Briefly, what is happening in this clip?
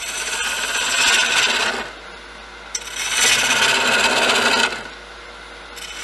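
Hollowing tool cutting into a bowl blank spinning on a wood lathe.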